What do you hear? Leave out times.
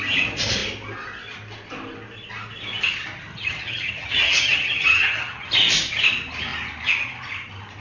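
Budgerigars chattering and squawking: a continuous run of short, harsh chirps and squawks.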